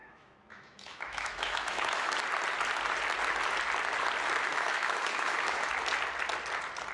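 Audience applause: many people clapping, swelling in about a second in, holding steady, then dying away near the end.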